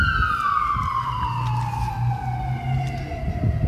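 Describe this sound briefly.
An emergency vehicle siren.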